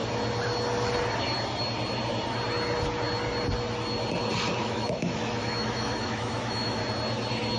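Vacuum cleaner running steadily with a constant whine as its attachment is worked over microfiber sofa cushions. A few sharp clicks and knocks come in quick succession between about three and a half and five seconds in.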